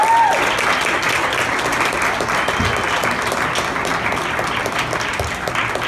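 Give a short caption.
Audience applauding.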